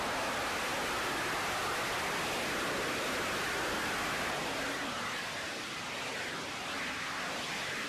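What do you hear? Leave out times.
The liquid-fuelled rocket engine of a Masten Xombie VTVL vehicle firing through a flight.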